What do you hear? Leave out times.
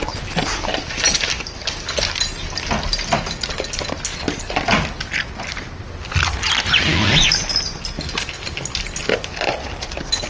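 Cocker spaniel eating from a deep glazed ceramic cocker bowl: many irregular crunches, clicks and knocks of mouth against bowl.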